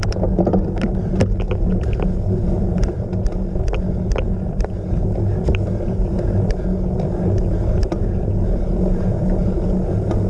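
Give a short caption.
Wind rushing over the microphone of a camera riding on a cyclocross bike, with a steady low rumble from the tyres on rough ground.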